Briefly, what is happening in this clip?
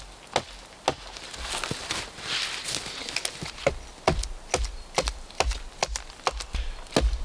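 Hatchet chopping into a wooden pole: sharp wooden chops, each with a dull thud. A few spaced strikes come first.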